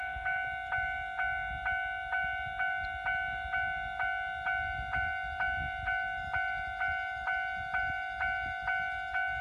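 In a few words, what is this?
crossing bell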